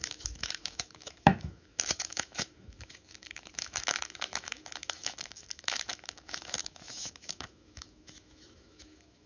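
Foil wrapper of a hockey trading-card pack being torn open and crinkled by hand: a run of crackling rustles with a sharp rip about a second in, dying down near the end.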